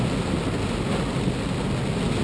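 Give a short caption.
Heavy wind-driven rain pouring steadily.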